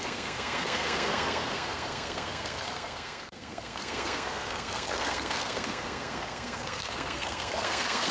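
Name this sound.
water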